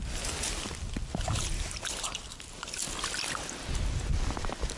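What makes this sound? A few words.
wind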